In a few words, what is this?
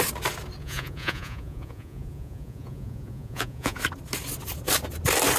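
packing paper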